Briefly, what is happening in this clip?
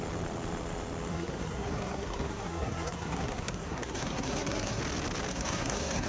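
Ultralight aircraft in flight: its engine and propeller drone steadily under heavy wind rushing over the microphone.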